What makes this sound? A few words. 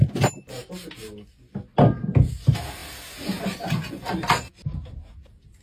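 hand tools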